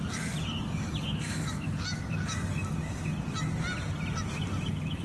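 Birds calling outdoors: short calls repeated many times, over a steady low rumble.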